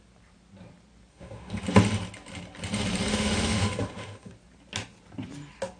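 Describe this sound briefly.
Electric sewing machine stitching in short runs, stopping and starting, with a few sharp clicks of handling in between.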